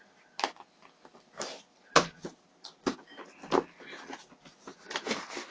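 Cardboard subscription box being opened by hand: a string of sharp knocks, scrapes and cardboard rustles, several single clicks in the first few seconds, then denser rustling near the end.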